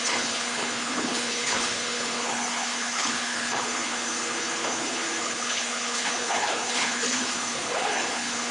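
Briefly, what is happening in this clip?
Accu-Systems VX multi-spindle CNC machine drilling and routing wood panels.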